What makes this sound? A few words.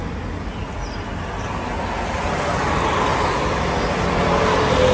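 traffic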